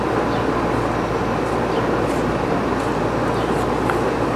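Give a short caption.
Steady rushing outdoor background noise, with a few faint ticks.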